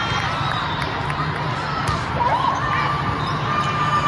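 Volleyball rally in a busy indoor hall: a steady background of crowd chatter, with a few sharp knocks of ball contacts and short sneaker squeaks on the court.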